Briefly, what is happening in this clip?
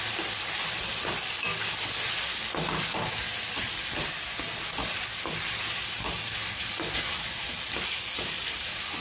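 Spice masala with cauliflower and potato sizzling in oil in a kadai while a wooden spatula stirs, knocking and scraping against the pan.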